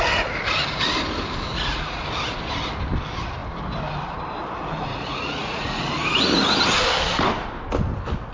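Arrma Big Rock 3S RC monster truck driving over dirt, its brushless motor whining with tyre noise. The motor revs up with a rising whine about six and a half seconds in, then a sharp knock as it lands from a jump and a few smaller knocks as it tumbles onto its side.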